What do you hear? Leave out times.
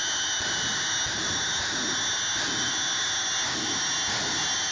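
Jet engines of a jet-powered semi truck running hard, a loud steady roar with a high turbine whine.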